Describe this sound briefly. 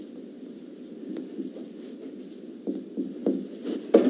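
Felt-tip marker scratching and squeaking faintly on a whiteboard in many short, irregular strokes as words are handwritten.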